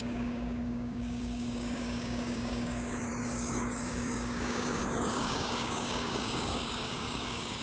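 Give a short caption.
Oxy-acetylene brazing torch burning with a steady rushing hiss while brazing a copper joint on a condenser coil.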